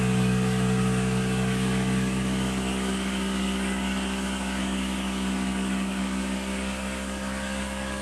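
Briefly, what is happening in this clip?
Honda Click 125 scooter's engine running on a chassis dyno. It runs steadily.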